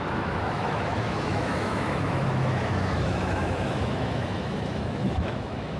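City street traffic: a motor vehicle passing close by, its engine rumble building to a peak about two and a half seconds in and then fading. Two short knocks sound near the end.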